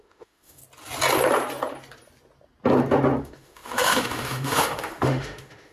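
The split halves of a granite boulder are pulled apart by hand, stone grating and scraping on stone in four rough rasps of about half a second to a second each. The second one starts with a sharp knock about two and a half seconds in.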